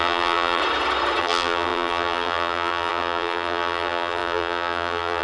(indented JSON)
{
  "title": "Tufo, The Train Between Altavilla and Benevento, Italy - sounds from the traintrip",
  "date": "2012-07-03 16:06:00",
  "description": "The beautiful train line between Benevento and Avellino in the rural area of Irpina is threatened to be shut down in October 2012. Also the line between Avellino and Rocchetta is facing its end. The closing of the rail lines is a part of a larger shut down of local public transport in the whole region of Campania. These field recordings are from travels on the train between Benevento-Avellino and are composed as an homage to the Benevento-Avellino -and Avellino-Rocchetta line.\nRecorded with contact mic, shotgun and lavalier mics.",
  "latitude": "41.01",
  "longitude": "14.82",
  "altitude": "229",
  "timezone": "Europe/Rome"
}